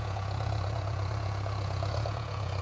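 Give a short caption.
Mahindra Arjun Novo 605 DI-i tractor's diesel engine running steadily while it pulls a seed drill.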